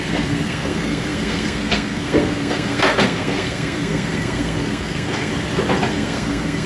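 A steady mechanical hum with several sharp knocks and clanks over it, two close together about two and a half seconds in and another near the end.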